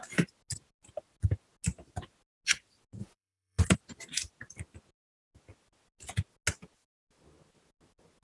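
Computer keyboard keys typing: faint, irregular clicks in short runs, with a pause about five seconds in, stopping about seven seconds in.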